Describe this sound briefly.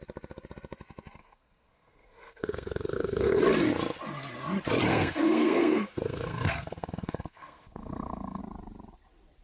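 A big cat growling and roaring.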